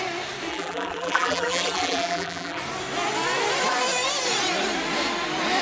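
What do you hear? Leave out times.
Several nitro-powered 1/8-scale RC truggy engines racing together, their high-pitched whine rising and falling as they accelerate and back off.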